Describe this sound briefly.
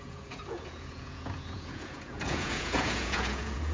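Natural-gas Labrie Automizer side-loader garbage truck at work.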